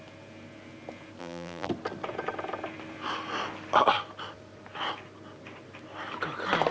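A man breathing heavily and unevenly in short noisy breaths, starting about one and a half seconds in, over a faint steady hum.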